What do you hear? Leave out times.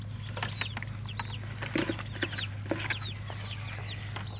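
Young chickens peeping over and over in quick runs of short, falling chirps, with scattered sharp clicks and knocks and a steady low hum underneath.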